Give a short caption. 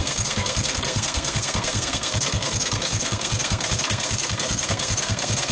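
Vintage tractor and stationary engines running, close up, with a steady rapid chugging beat.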